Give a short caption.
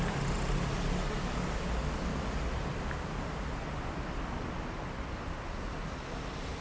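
Road traffic on a busy city street.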